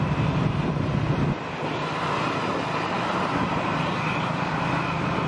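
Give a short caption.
Mercedes-Benz coach's rear-mounted diesel engine labouring steadily up a steep grade, heard from close behind.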